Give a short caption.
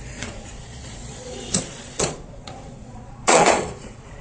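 Aluminium pressure cooker being handled and set onto a gas stove's metal pan support.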